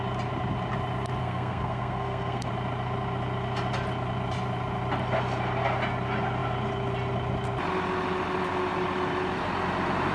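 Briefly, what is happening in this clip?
Diesel engine of a rail track-maintenance motor car running close by with a steady note.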